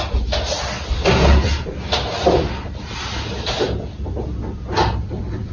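A few light knocks and rustles, spaced irregularly, over a low steady room rumble.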